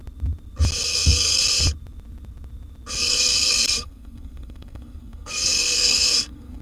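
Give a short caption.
Barn owl nestling giving its hissing snore calls.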